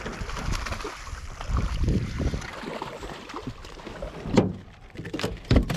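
Water sloshing and wind around a small boat on open sea, with several sharp knocks and thuds in the last two seconds.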